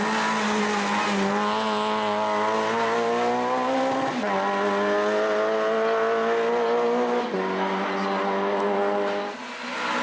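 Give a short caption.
Citroën C2 rally car's engine accelerating hard through the gears, its pitch climbing and dropping back sharply at each upshift, as the car passes and pulls away.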